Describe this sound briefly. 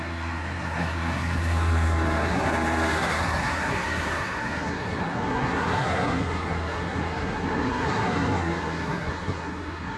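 Three-car diesel railcar train passing close by.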